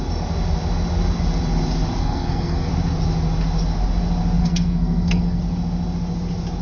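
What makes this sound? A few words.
train engine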